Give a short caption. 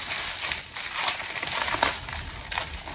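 Plastic packaging bag crinkling and rustling in irregular crackles as it is handled.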